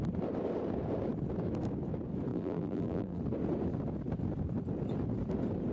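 Wind buffeting the camcorder microphone: a loud, steady, low rumble.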